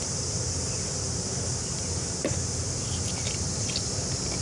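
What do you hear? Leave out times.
A steady high-pitched chorus of insects.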